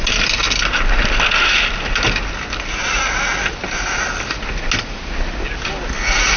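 Sail-handling on a Lightning sailboat: lines running through blocks and ratchet blocks clicking as the crew works the sheets in a maneuver, in irregular rustling swells. A sharp knock comes about four and a half seconds in, over a steady low rumble.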